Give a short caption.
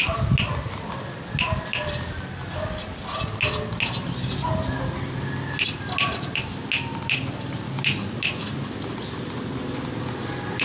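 Finger snaps in quick runs of two to four, over and over, to catch the West Highland White Terrier puppies' attention, with faint puppy whining underneath.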